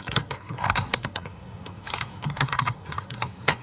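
Typing on a computer keyboard: irregular runs of key clicks, with a brief pause near the middle.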